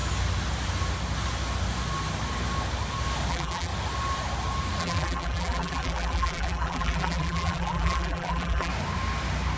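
Fountain water splashing steadily over a low rumble, with a faint distant siren holding one pitch, then wavering up and down over and over in the second half.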